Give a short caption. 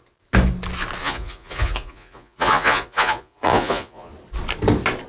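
Handling noise of foil trading-card packs and a cardboard box being set down on a table: a handful of short thuds and rustles with pauses between them.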